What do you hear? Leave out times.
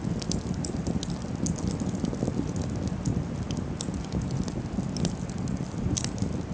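Wood campfire burning: a steady low rush of flame under frequent sharp crackles and pops from the burning sticks.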